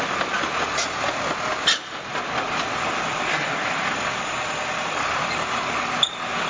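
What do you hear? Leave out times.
HAMAC TS series compact crawler dozer running steadily as it drives and turns on its tracks, with occasional clanks and squeaks over the engine.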